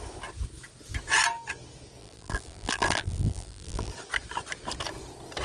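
Red manual caulking gun being loaded and worked: the plunger rod is slid back, a tube of construction adhesive is seated in the metal frame, and the trigger is squeezed. This gives separate metal clicks and rattles, loudest a little past halfway, then a run of lighter clicks.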